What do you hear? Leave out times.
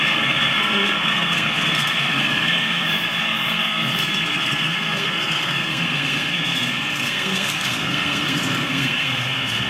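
HO scale model freight train running past on its track: a steady whir of the locomotives' motors and the rumble of many wheels on rail, slowly getting quieter.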